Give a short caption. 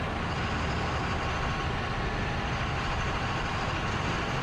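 Lorry on the move, heard from a camera mounted under its chassis by the front wheel: a loud, steady mix of engine and road noise.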